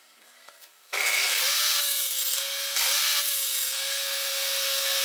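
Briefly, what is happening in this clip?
Table saw running with a steady whine while its blade cuts pine pallet wood, crosscutting small blocks and ripping thin strips.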